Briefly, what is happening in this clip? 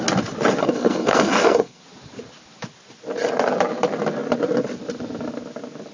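Plastic ball rolling around the track of a circular cat toy with clicks and rattles, swatted by a cat.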